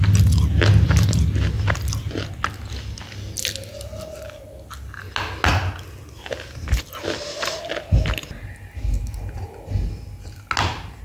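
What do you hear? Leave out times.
Black shale stone being bitten and chewed: a run of sharp crunches.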